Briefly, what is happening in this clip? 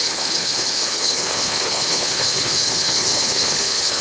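Sawmill vertical band saw running and cutting through a large log, a loud steady machine noise with a strong high hiss.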